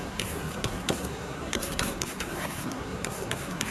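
A stylus writing by hand on a tablet screen: faint, irregular taps and scratches.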